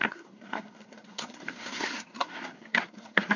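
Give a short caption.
Close-up chewing and crunching of a mouthful of spicy fried rice.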